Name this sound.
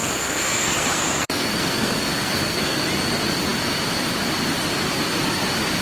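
night ambience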